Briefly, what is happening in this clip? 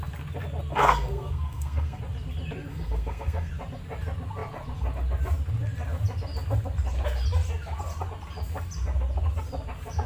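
A flock of young roosters clucking and calling as they feed, with many small pecking ticks as they pick at dry feed of pellets and rice on the ground.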